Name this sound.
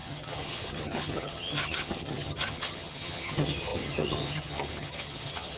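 bird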